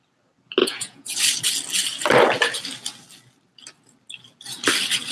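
Cloth towel rustling around a live sea urchin, with scraping and crunching as a knife works at its shell to open it. The loudest moment is one sharp crack about two seconds in.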